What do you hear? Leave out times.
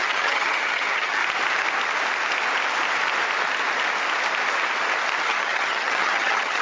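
Audience applauding after an orchestral piece.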